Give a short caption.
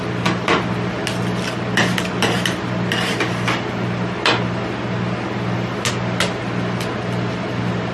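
Metal spatulas scraping and chopping ice cream mixture on a stainless steel cold plate, with many sharp irregular clicks as the blades strike the steel. A steady low hum runs underneath.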